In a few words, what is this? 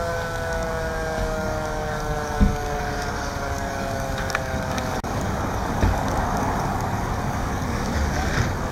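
siren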